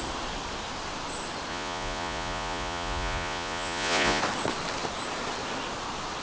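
Two sharp knocks about half a second apart, a thrown golf disc striking trees, over quiet outdoor ambience with a few faint high chirps.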